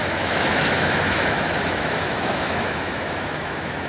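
Ocean surf washing on a beach: a steady, even rush of waves.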